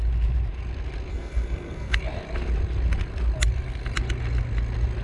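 Wind buffeting the microphone of a camera on a moving bicycle, heard as a heavy low rumble, over tyre noise on a concrete road. From about two seconds in come several sharp clicks and rattles from the bike.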